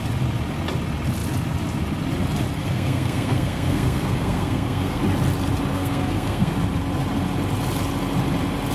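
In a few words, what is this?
beet washer bucket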